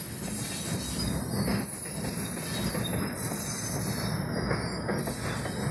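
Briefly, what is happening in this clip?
Freight train of tank cars rolling past on a curve: a steady rumble of steel wheels on rail with high-pitched wheel squeal that comes and goes.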